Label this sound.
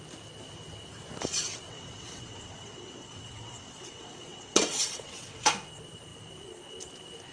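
ladle and pan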